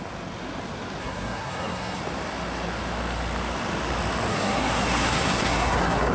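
A vehicle passing close by: its noise builds for several seconds, peaks near the end, then drops away quickly as the sound slides lower in pitch.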